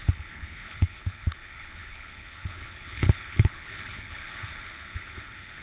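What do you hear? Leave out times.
Snowboard sliding through deep powder snow.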